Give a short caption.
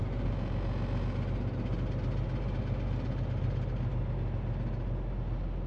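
Semi truck's diesel engine running at low speed, heard from inside the cab as the truck rolls slowly up to a fuel pump.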